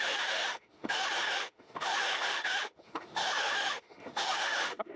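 STIHL MSA 300 battery chainsaw in standard power mode cutting through small logs, heard as a quick run of about five cuts, each under a second long with brief pauses between.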